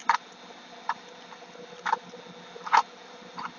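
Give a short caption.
Hands handling paper scraps on a book page: a handful of light, sharp taps and rustles, about seven, unevenly spaced, over a faint steady background.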